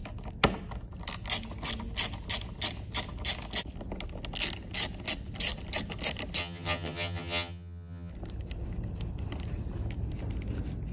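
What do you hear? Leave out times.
Quarter-inch drive ratchet with a 10 mm long socket working a motorcycle battery terminal bolt.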